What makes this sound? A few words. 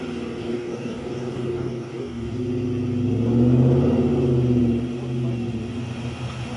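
car engine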